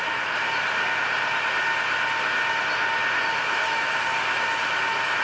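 An engine running steadily, with a constant whine over a noisy drone.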